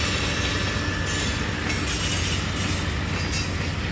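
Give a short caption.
Diesel freight locomotive passing close by.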